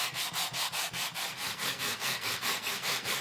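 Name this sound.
sanding block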